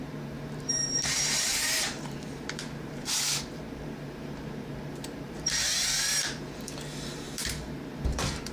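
Cordless impact driver run in three short bursts, backing screws out of an old pneumatic palm sander's housing. A few knocks near the end as the tool and part are handled.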